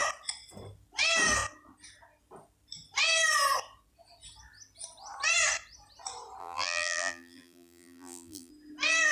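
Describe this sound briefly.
Young cat meowing over and over.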